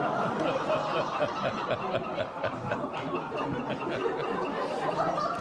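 Studio audience laughing, a dense steady wave of laughter that holds throughout.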